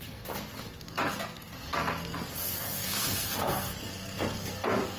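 Four sharp knocks and clunks spread unevenly over a few seconds, with a faint steady low hum underneath.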